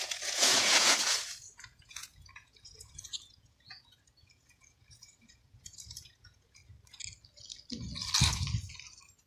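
Gritty scraping and crunching of a rock and soil as the rock is lifted off the ground, then scattered small ticks of grit. About eight seconds in comes a second scrape with a dull knock.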